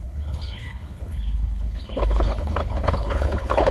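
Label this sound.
toy truck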